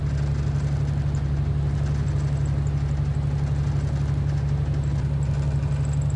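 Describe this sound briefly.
Ferry boat's engine running steadily underway: a loud, constant low drone that changes in tone abruptly a few times.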